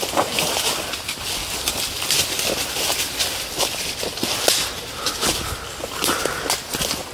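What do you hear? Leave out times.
Footsteps pushing through dense ferns and brush, leaves and branches swishing against clothing and the camera, with many small twig cracks.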